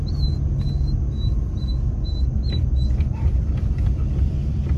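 Low, steady rumble of a tow vehicle creeping along with a 32-foot camper in tow, heard from inside the cab. Over the first three seconds a row of short, high chirps repeats about twice a second.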